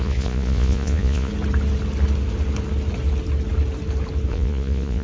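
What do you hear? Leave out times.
Rain falling: a steady hiss dotted with many small drop ticks, over a low rumble and a faint steady hum.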